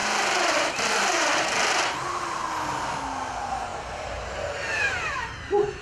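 Corded electric drill driving a hole saw through hardwood pallet wood. It cuts loudly for about two seconds, then is released and spins down with a falling whine. A short knock follows near the end.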